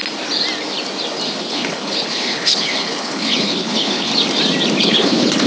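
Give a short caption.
Songbirds chirping and singing.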